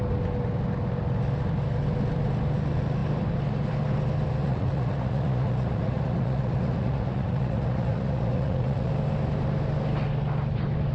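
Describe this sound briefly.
Homemade off-road go-kart's 670 engine running steadily under way.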